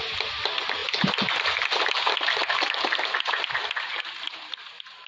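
Audience applauding, a dense patter of many hand claps that dies away over the last couple of seconds and cuts off just before the end.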